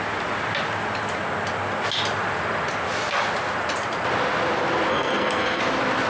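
A few short clicks and taps, the sharpest about one and a half seconds in, as a hand works at the hose clamp behind a car's plastic air-intake resonator. They sound over a steady background hum that gets a little louder about halfway through.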